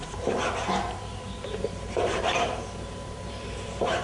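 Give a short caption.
Kitchen knife dicing a tomato on a plastic cutting board: about ten sharp knife taps on the board, irregularly spaced and often in pairs.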